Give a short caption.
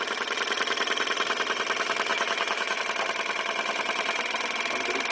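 Small electric motor spinning the rotor of a persistence-of-vision LED clock display: a steady mechanical whir with a fast flutter.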